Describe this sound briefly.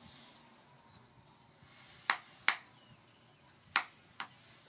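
Hot steel knife blade being quenched edge-down in water.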